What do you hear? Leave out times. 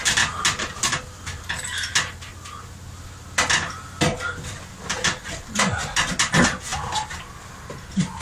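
Scattered metallic clinks and knocks, a dozen or so at uneven intervals, from someone moving on an aluminium ladder and handling tools and fittings.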